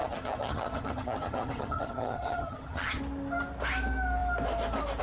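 Pencil scratching across drawing paper in quick, repeated sketching strokes, several per second, with two sharper strokes just past the middle. A few short squeaky tones sound over the strokes.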